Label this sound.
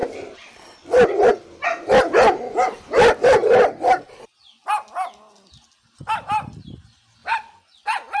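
dog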